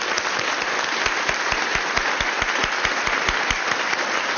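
A large seated audience applauding steadily, with close claps standing out at an even beat of about four a second through the middle.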